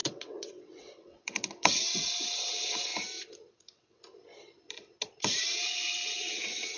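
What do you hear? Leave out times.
Electric precision screwdriver running in three short bursts.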